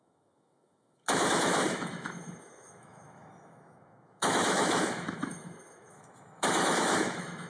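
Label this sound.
machine gun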